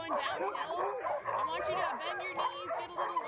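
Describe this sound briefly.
A yard full of Alaskan husky sled dogs yipping, whining and barking together in a continuous overlapping chorus.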